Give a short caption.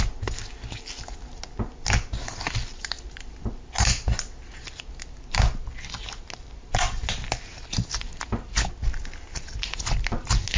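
Hands squeezing, poking and stretching soft pastel slime, making irregular sharp clicks and pops with a soft crackle between them.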